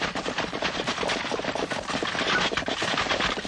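Horse-drawn war chariots on the move: a dense, fast clatter of hooves and wheels with no pause.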